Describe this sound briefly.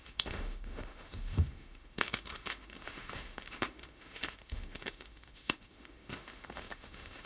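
Hands crushing and crumbling blocks of reformed gym chalk into powder: irregular crisp crunches and crackles, with a few heavier thuds.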